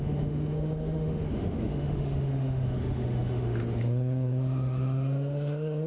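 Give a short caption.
Audi R8's V10 engine driven hard through an autocross run, its note climbing and falling with the throttle.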